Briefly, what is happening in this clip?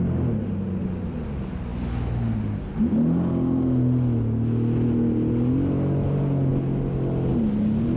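Sea-Doo personal watercraft engine running under way. Its pitch dips and climbs back several times as the throttle is eased and opened again.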